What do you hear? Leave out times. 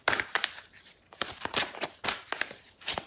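A deck of tarot cards being shuffled by hand: a long run of quick soft clicks and slaps with short pauses.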